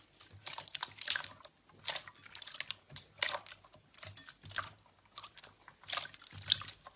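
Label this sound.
slime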